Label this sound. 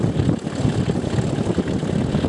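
diesel locomotive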